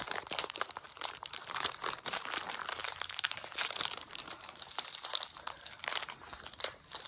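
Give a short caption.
Foil blind-bag packets crinkling and crackling as they are handled and torn open, in quick irregular bursts.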